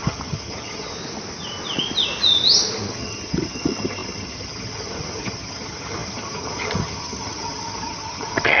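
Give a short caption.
Rainforest ambience: a steady high-pitched insect drone throughout.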